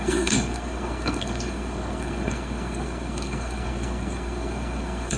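Someone drinking from an aluminium soda can: near silence with small mouth and swallowing noises, a sharp click about half a second in and a smaller one near the end.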